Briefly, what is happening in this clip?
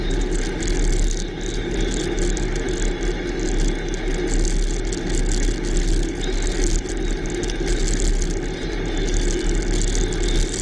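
Steady wind buffeting on the bicycle-mounted camera's microphone, with the front tyre rolling on coarse asphalt.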